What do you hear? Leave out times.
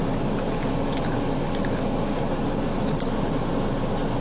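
A person chewing stuffed-crust pizza close to the microphone, with scattered soft clicks and mouth smacks over a steady background hiss.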